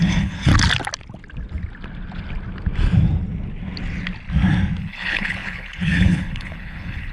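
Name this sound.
water splashing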